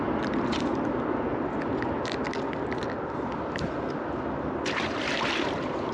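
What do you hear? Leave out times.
Handling noises as a small spotted seatrout is lifted from the water, unhooked and let go: a scatter of short sharp clicks and scrapes.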